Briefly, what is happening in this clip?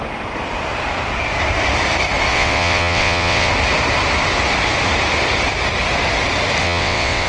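Shinkansen bullet trains of the 300 and 500 series passing at high speed, a loud rushing noise.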